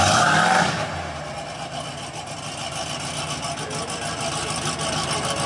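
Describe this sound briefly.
Squarebody Chevrolet pickup's engine running as the truck drives past, growing louder as it approaches.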